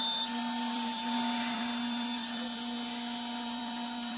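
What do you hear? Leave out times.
Wood CNC router's spindle running with a steady high whine as the bit carves into a wooden board, over a hiss of cutting.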